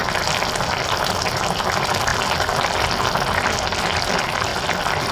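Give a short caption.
Fish caldereta sauce simmering in a pan: steady bubbling and sizzling with many small crackles.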